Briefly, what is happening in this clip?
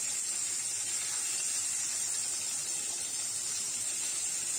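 Rohu fish steaks sizzling steadily in a little oil in a non-stick wok over a high flame: an even, high hiss.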